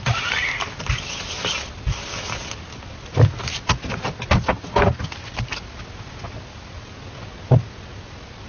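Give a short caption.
Handling sounds at an electric crepe maker.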